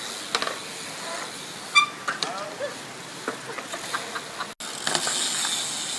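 A BMX bike rolling faintly on a concrete bowl, with scattered light clicks and knocks. The sound drops out for an instant a little past halfway, and a steady hiss is louder after it.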